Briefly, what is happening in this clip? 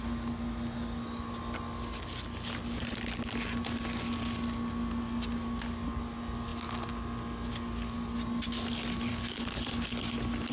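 Hand trowel scooping potting soil out of a plastic bag, with the bag crinkling and the soil crunching and scraping.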